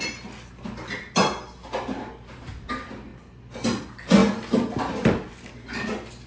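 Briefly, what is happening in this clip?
Cutlery clinking and scraping against dishes at a meal: irregular knocks and scrapes of forks and spoons on bowls.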